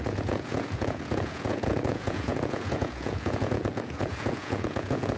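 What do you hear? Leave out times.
Fireworks display with many aerial fireworks bursting at once: a dense, unbroken barrage of rapid bangs and crackles that never lets up.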